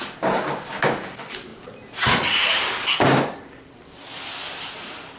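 A drawer slides for about a second and ends in a sharp knock a little past the middle. Then comes a softer brushing slide of a paper folder pushed across a tabletop.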